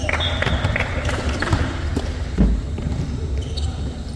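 Volleyball rally on an indoor court: short sneaker squeaks at the start, then quick knocks from the ball and running feet, and one heavy thud about two and a half seconds in, the loudest sound.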